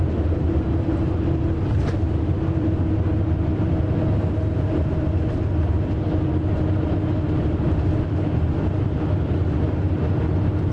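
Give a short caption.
Cabin sound of a Marcopolo Paradiso 1800DD G6 double-decker coach on a Scania K420 chassis cruising on an expressway. The rear-mounted diesel engine keeps up a steady drone over road noise, its note drifting slowly in pitch as the speed changes.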